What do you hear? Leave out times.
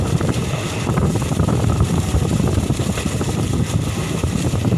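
Passenger train running at speed, heard from an open coach door: a steady rumble and clatter of wheels on the rails, with air rushing past.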